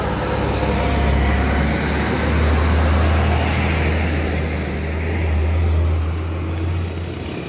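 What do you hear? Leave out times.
Heavy trucks passing close on an uphill road, a three-axle truck overtaking another truck.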